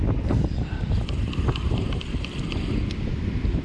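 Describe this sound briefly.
Wind buffeting the microphone in a heavy, uneven rumble.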